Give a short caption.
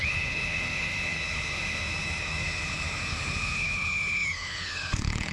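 Cat DX12 18-volt brushless cordless impact driver driving a long screw into a wooden log.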